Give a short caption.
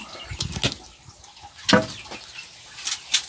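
A wooden pole knocking and thudding in a post hole dug in dry earth, in irregular strokes.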